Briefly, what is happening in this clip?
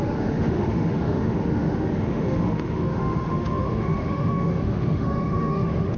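Airbus A330 jet engines at takeoff power, heard from inside the cabin during the takeoff roll: a steady, loud rumble.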